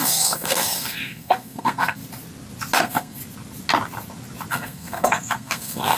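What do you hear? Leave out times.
A steel hand tool scraping and picking at the inside of a hollowed coconut shell, with irregular scrapes, clicks and light knocks of tool on shell.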